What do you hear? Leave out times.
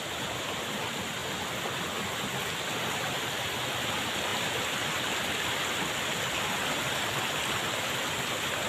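A shallow rocky stream rushing over stones and small rapids, with a waterfall upstream.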